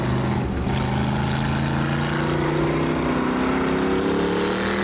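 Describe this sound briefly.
Vintage dirt-track race car's engine running hard as it laps the oval.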